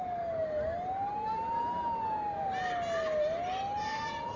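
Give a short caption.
Siren wailing.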